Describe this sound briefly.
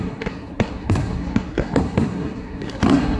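Fireworks display.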